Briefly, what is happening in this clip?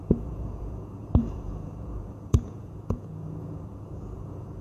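Six sharp, irregularly spaced taps.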